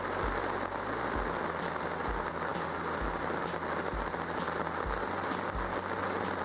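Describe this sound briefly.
Heavy rain falling steadily on grass, trees and gravel: a dense, even hiss with no let-up.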